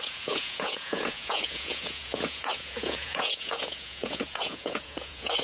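A steel ladle stirring frying onion-tomato masala in a large metal pot: quick, irregular scrapes and knocks of the ladle against the pot, about two to three a second, over a steady sizzle.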